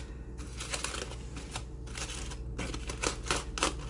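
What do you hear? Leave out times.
Aluminium foil crinkling and crackling in irregular bursts as it is peeled open by hand.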